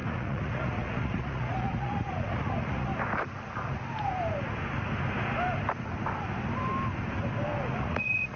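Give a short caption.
Space Shuttle Columbia's solid rocket boosters and main engines during ascent, heard over broadcast audio as a loud, steady low rumble.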